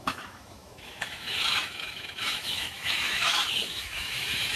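Eastern diamondback rattlesnake rattling its tail: a dry, hissing buzz that starts about a second in and swells and fades as the snake is held, after a couple of sharp clicks.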